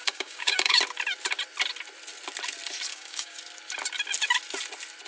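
Clear plastic bag crinkling and rustling as it is pulled open by hand: a run of irregular crackles.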